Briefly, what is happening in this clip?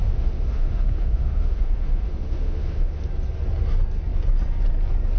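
Car driving: a loud, steady low rumble of engine and road noise.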